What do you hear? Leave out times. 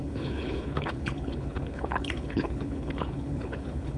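Close-up sounds of a person chewing and biting chicken and shrimp fettuccine Alfredo, with frequent sharp clicks scattered throughout.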